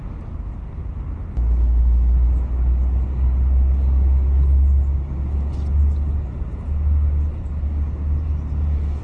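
Wind buffeting the microphone outdoors: a low rumble that sets in abruptly about one and a half seconds in and carries on with small swells, over faint clicks and rustles.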